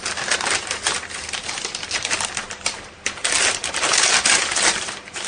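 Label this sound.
plastic bag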